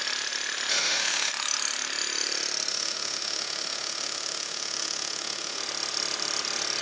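Rotary hammer driving a 3/4-inch by 8-foot copper-clad ground rod into the ground, hammering steadily.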